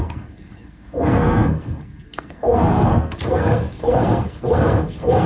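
Avanti top-load washer agitating a load in water, its impeller churning in short strokes with brief pauses, during the extra little wash that its towels cycle adds. The strokes come about one every second and a half at first, then quicken to about two a second for the last few seconds.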